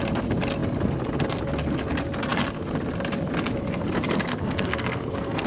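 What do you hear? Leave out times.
Pride Mobility Pursuit 2 mobility scooter driving, its electric motor running steadily while the wheels rattle and clatter over the trail with many irregular knocks.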